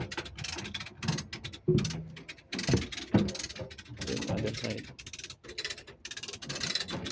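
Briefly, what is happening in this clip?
Lever chain hoists (come-alongs) ratcheting in fast runs of clicks as they are worked, with the load chains rattling, hauling a heavy alternator into place.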